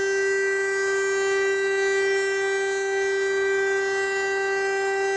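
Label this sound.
siren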